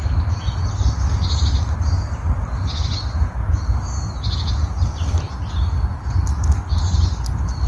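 Tits giving short, high chirps and calls at scattered moments, over a steady low rumble.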